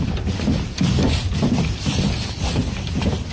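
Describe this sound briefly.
Footsteps on wooden dock boards.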